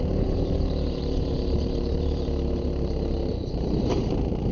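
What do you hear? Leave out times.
Go-kart engine heard from on board at race pace, its pitch climbing and falling again and again as the kart speeds up and slows, with a couple of brief drops in revs.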